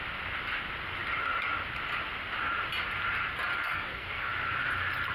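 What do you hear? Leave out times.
Cloth rustling and a few light clicks as a towel is wrapped and pinned around a wire-mesh cat trap, over a steady background hiss.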